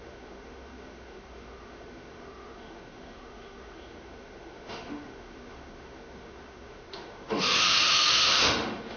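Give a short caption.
Matsuura 510V vertical machining center running with a steady hum.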